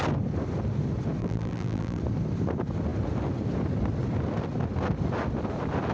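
Wind buffeting the microphone on a moving motorcycle, a dense steady rumble with the bike's running noise buried in it. Gusts swell briefly near the start and again a little past the middle.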